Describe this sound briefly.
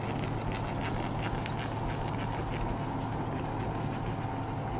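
Blackboard duster rubbing across a chalkboard in short, repeated scratchy strokes as the chalk writing is wiped off, over a steady background hum.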